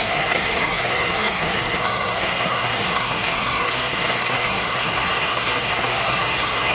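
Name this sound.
jet engine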